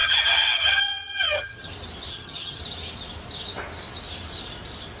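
A rooster crows once, a loud call lasting about a second and a half that bends down at the end, followed by small birds chirping.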